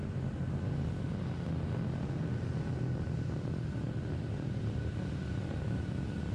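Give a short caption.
Terran 1 rocket's first stage, its nine 3D-printed Aeon 1 methane-oxygen engines, firing during ascent: a steady, deep rumble. A faint steady high tone sits above it.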